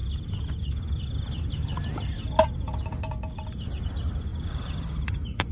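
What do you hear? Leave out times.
Insects trilling steadily, with a few sharp taps as an egg is cracked on a spoon.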